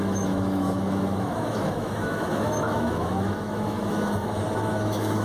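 New Holland RG140B motor grader's diesel engine running steadily, heard from inside the cab while the grader works the dirt road. Its note blurs for a moment about halfway through.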